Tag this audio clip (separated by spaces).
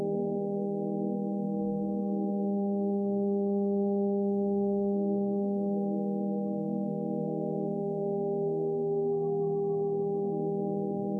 experimental pm sam